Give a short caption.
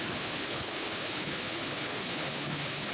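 Heavy rain falling steadily on a concrete elevated light-rail guideway, an even hiss of rain splashing on the track bed.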